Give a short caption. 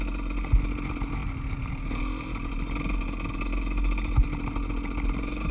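KTM 200 two-stroke dirt bike engine running at a steady cruise, with wind buffeting the mount-mounted microphone.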